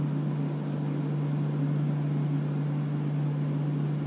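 Steady low hum with faint even hiss: background room tone with no distinct events.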